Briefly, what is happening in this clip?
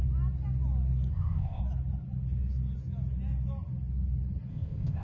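Diesel engines of a motor yacht running as it moves slowly through the harbour: a loud, low, steady drone with a slow, even throb.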